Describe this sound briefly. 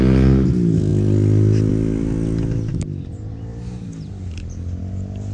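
Honda RS150 underbone motorcycle's single-cylinder four-stroke engine, on a Cardinal Racing 32 mm exhaust run without its silencer, accelerating hard through the gears.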